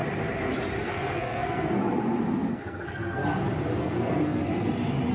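Steady rumble of a steel roller coaster's train running along its track, with a brief faint rising whistle about three seconds in.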